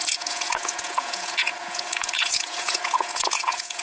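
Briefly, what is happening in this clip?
Plastic mailer bag and bubble wrap rustling and crinkling as a package is cut open and unwrapped, played back sped up: a dense, irregular run of quick crackles and clicks over a faint steady hum.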